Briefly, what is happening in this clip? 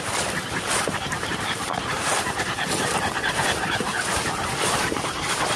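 Dog panting, fairly faint, with scattered short clicks and rustles of footsteps through brush.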